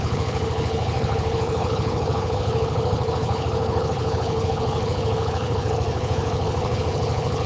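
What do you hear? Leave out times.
Engine of a wooden river boat running steadily at an unchanging pitch.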